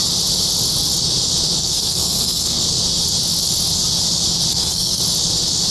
Soccer Fields, Valley Park, Missouri, USA - Idling Train
Incessant sound of cicadas with crescendos and decrescendos starting at 1:11. Train idles off to the left (heard best at 1:59) and children play soccer off to right.
Missouri, United States of America, 27 August 2020, ~19:00